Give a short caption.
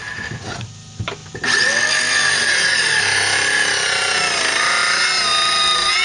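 DeWalt cordless circular saw cutting corners off a plywood board, its motor whining steadily.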